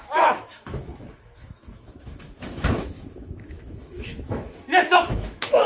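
Wrestlers' bodies slamming onto the ring mat, heard as two heavy thuds about halfway through and near the end, after a dive from the top rope.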